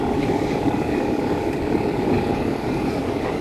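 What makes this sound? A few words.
engine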